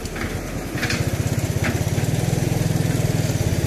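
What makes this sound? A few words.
motorcycle engine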